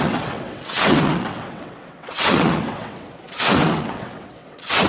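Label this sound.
machine gun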